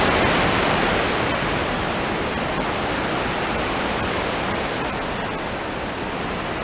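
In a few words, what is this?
noise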